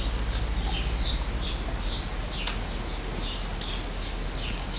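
Small birds chirping: many short, quick, falling high notes, a few each second, over a low steady hum, with a single sharp click a little past halfway.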